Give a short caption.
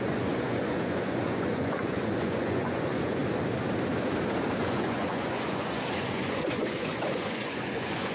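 Whitewater river rapids rushing steadily over rocks.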